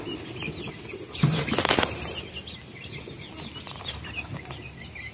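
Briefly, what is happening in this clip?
Young chickens chirping and clucking softly as they peck at scattered feed, with a few brief rustles.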